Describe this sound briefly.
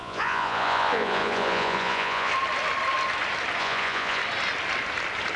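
Tennis rally on an indoor court.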